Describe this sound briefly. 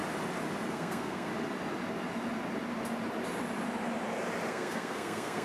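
Single-level commuter rail coaches rolling past close by: a steady rumble and clatter of wheels on the rails.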